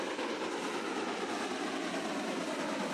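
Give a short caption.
Steam locomotive running at speed with a train of passenger coaches, its exhaust chuffing fast and steadily.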